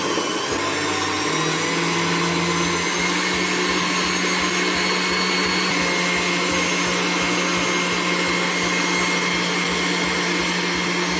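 Countertop blender with a glass jar running, liquidising soursop pulp with water. Its motor hum rises in pitch about a second in, holds steady, and stops shortly before the end.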